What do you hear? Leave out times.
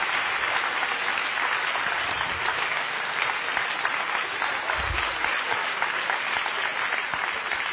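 A large audience in a lecture hall applauding.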